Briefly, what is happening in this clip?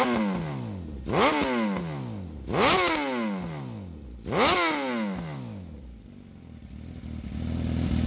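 2018 Suzuki GSX-S1000's inline-four idling steadily through a full-system Hindle exhaust with a megaphone muffler.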